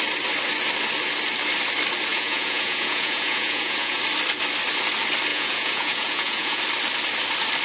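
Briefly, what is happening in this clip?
Cuisinart Pro Classic food processor running steadily and loudly, its blade pureeing a bowl of roasted eggplant, red pepper, onion and garlic.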